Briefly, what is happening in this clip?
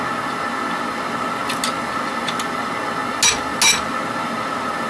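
Small hammer striking a hand-held chisel set against hot iron clamped in a vise.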